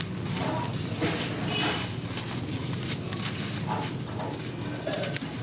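Dry sand-cement chunks crushed and crumbled by hand, a steady gritty crunching and crackling as the powder pours down. Short animal calls sound now and then in the background.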